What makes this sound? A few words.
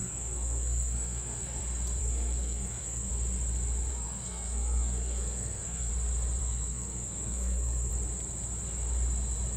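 insects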